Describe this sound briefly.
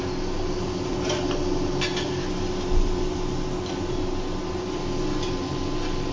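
A few light clinks of a metal spatula against a steel plate and kadhai as fried potato pieces are lifted out of the oil.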